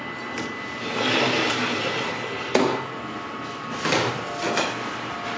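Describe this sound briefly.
A knife scrapes and trims the crust off a tree ring cake (baumkuchen) on its metal spit.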